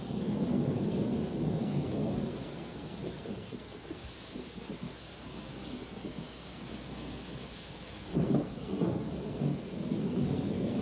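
Steady rain with rolling thunder, and a louder rumble of thunder about eight seconds in.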